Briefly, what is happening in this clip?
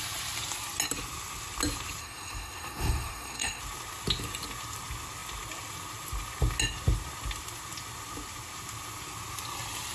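Oil sizzling in a frying pan as brown-sugar-coated banana halves fry, with sharp clicks of a metal fork against the pan as they are turned.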